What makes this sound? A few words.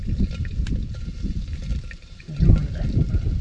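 voices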